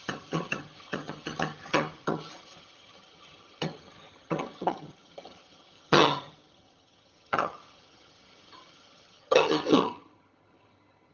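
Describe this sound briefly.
A utensil stirring chicken, tomatoes and onions in a stainless steel pot, knocking and scraping against the metal in quick irregular taps over a frying sizzle.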